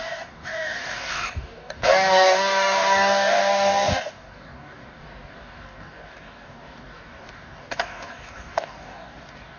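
Battery-powered handheld strapping tool working on plastic strap around a bale. Its motor whines up in pitch as it tensions the strap, then it gives a loud steady buzz for about two seconds, the friction weld sealing the strap, which stops abruptly. Two sharp clicks come near the end.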